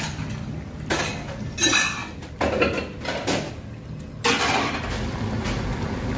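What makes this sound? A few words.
cookware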